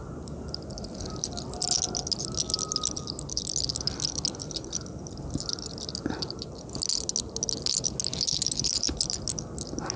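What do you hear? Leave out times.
Close-up crackling and rubbing of hands working through hair and over the skin of the neck during a massage, coming in several bursts of fine, dry clicks.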